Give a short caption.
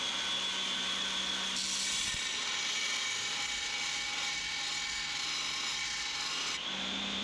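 Belt grinder running with a blue abrasive belt, grinding the profile of a knife blank cut from car leaf-spring steel. Its high motor whine drops in pitch again and again as the steel is pressed into the belt, and recovers between passes.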